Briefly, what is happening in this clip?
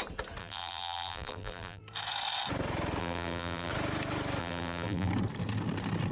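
Short bursts of mechanical noise cut one after another.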